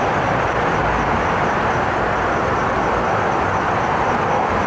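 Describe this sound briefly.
Crickets chirping in a fast, even pulse, over a louder steady rushing background noise.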